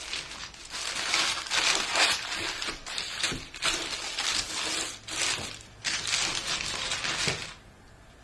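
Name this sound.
paper wrapper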